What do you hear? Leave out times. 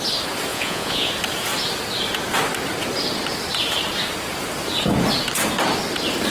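Small birds chirping in the background, with the soft thuds, taps and shuffles of a dancer's steps on the floor.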